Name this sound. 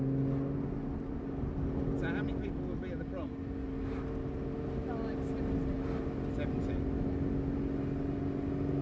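car engine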